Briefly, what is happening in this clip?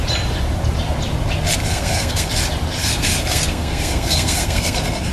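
Dry pastel stick rubbing and scratching across sketchbook paper in short, irregular strokes, with a few faint high bird chirps between them.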